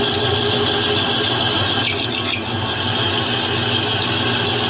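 Metal lathe running while a drill bit drills out the solid center of a Smart car's front hub: a steady machine hum with the scraping of the cut, and a short cluster of light clicks about two seconds in.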